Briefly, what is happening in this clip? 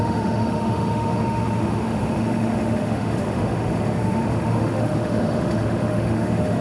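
Cockpit noise of a Pilatus PC-12's single PT6A turboprop engine and propeller running at high power.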